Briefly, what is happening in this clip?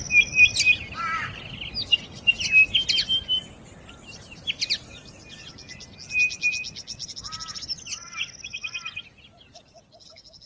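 Birds chirping and trilling.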